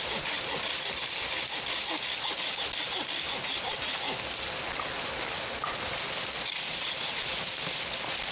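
Corona folding hand saw cutting through the trunk of a small standing tree, in steady back-and-forth strokes.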